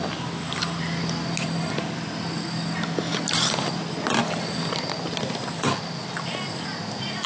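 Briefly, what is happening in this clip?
A person eating close to the microphone: scattered sharp clicks and crisp crunchy bites, from spoon and fork against a ceramic bowl and from chewing pork rinds and raw yard-long beans.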